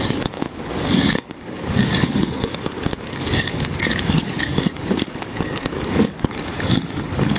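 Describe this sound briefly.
Many fireworks going off at once across a city, a dense, unbroken run of crackling pops and bangs.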